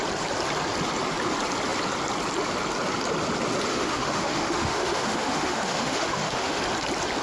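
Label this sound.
river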